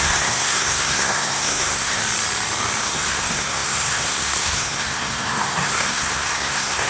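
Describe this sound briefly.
Corded electric dog clippers running steadily while shearing a dog's thick curly coat: an even hiss with a faint low hum underneath.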